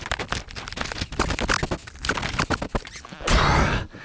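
Dry leaves and dirt crunching and rustling as a fallen dirt bike is dragged and hauled upright by hand, a rapid run of crackles with a louder rustling rush about three and a half seconds in.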